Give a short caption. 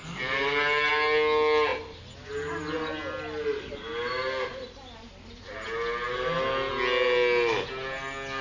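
Cows mooing repeatedly: a run of drawn-out moos of varying length.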